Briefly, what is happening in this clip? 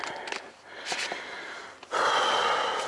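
A rider breathing hard from the effort of riding: two long, noisy breaths.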